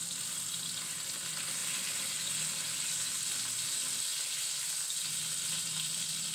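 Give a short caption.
Pieces of beef patty sizzling in hot oil in a frying pan.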